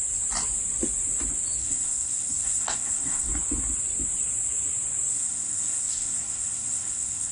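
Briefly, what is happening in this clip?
Steady high-pitched chorus of crickets and other insects.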